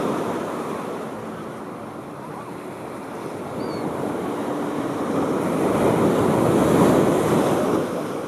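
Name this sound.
ocean waves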